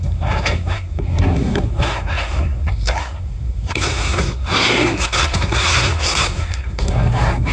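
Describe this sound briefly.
Cat licking and clawing at a fabric couch cushion close to the microphone: a quick, irregular run of soft rasping scrapes.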